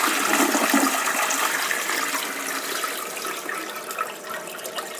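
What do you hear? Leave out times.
A 2002 Crane Plumbing Galaxy toilet flushing with its lever held down, because its flapper is broken. A few short knocks come first.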